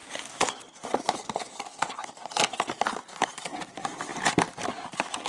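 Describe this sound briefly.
A cardboard Funko Mystery Minis blind box being torn open by hand, with many small crackles and clicks.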